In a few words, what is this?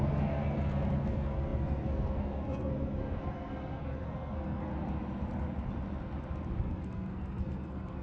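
engine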